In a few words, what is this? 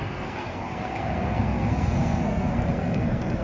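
wind noise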